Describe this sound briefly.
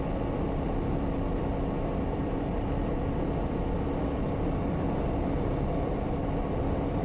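Vehicle engine and tyre noise heard from inside the cabin.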